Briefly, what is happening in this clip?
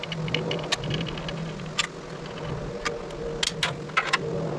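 Caulking gun run along wooden window trim: scattered clicks from the gun.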